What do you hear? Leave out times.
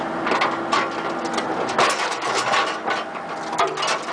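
Komatsu PC78MR-6 compact excavator running with a steady hum while its hydraulic arm and bucket are worked.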